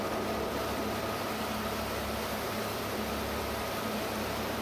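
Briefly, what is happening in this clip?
A sightseeing boat running steadily under way: a constant engine hum with a faint high tone, water rushing in the wake, and wind buffeting the microphone.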